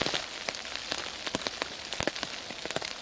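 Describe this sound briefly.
Heavy rain falling steadily on leaves and undergrowth, full of sharp individual drop hits.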